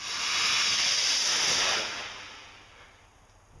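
Homemade gunpowder rocket motor igniting and burning with a hiss that builds over the first second, holds, then fades over about a second as the rocket flies off.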